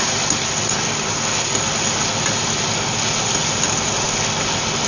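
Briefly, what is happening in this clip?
Sliced carrot, green bell pepper, sweet corn and onion sizzling steadily in a nonstick frying pan, with scattered light clicks of chopsticks stirring against the pan.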